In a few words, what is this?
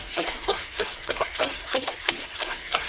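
water splashing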